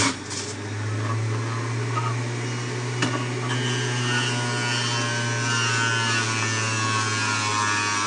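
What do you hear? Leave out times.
Electric centrifugal juicer running and grinding apple pieces pushed down its feed chute with the plunger.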